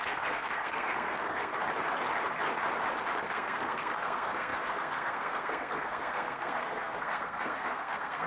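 Audience of many people applauding: steady, dense clapping that starts abruptly.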